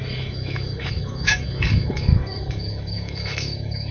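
Crickets chirping in a steady, even pulse, over a low hum, with a few sharp clicks; the loudest click comes about one and a half seconds in.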